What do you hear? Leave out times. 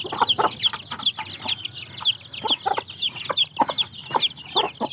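A brood of kampung chicks, nearly a month old, peeping continuously in a dense chorus of short, high, falling cheeps as they feed.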